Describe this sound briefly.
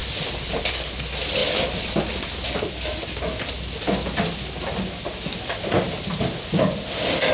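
Goats bleating in a crowded shed.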